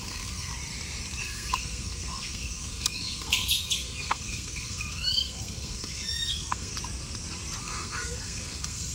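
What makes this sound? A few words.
animal calls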